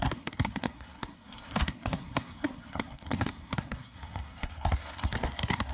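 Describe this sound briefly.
Grand-finale barrage of aerial firework shells bursting close overhead.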